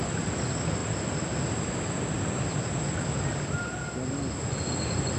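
Insects trilling steadily in a continuous high-pitched buzz, over a low, even background rumble.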